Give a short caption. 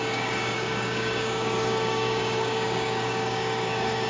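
Ace LT-20 CNC lathe running under power: a steady machine hum with several fixed tones over a hiss, unchanging throughout.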